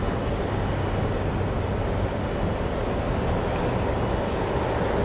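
Jet airliner engines running at taxi power: a steady rushing drone that grows slightly louder near the end.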